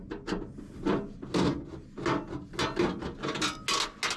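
Screwdriver and screw clicking against the sheet-metal housing of a range hood as a screw is backed out: a dozen or so sharp, irregular metallic clicks.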